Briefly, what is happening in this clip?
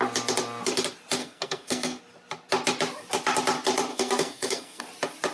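Handling noises of glue being squeezed from a plastic bottle onto pine strips: scattered clicks and a louder stretch of rustling hiss.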